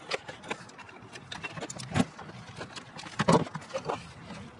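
Spring clamp and rubber upper radiator hose being worked off the radiator's hose neck: scattered, irregular clicks and knocks, the loudest about three and a half seconds in.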